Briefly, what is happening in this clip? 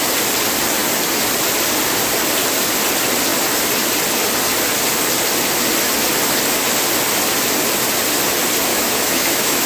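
Heavy rain pouring down steadily, a dense unbroken hiss.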